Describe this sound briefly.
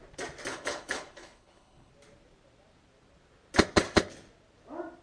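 Airsoft gunfire.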